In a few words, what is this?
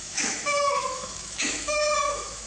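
frying food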